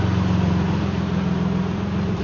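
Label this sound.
car engine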